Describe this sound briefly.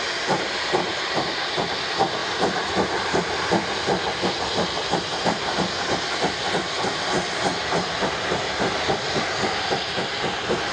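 Steam locomotive hauling a train of coaches, its exhaust beating in quick even succession over a steady hiss of steam, growing louder as it draws near and passes.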